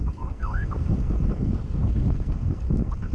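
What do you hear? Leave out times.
Wind buffeting the microphone of a camera on a mountain bike descending a dirt trail, a loud, steady low rumble, with frequent small knocks and rattles from the bike over rough ground.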